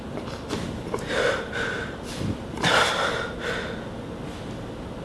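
A man gasping and breathing hard in pain, several short sharp breaths, the loudest about two and a half seconds in.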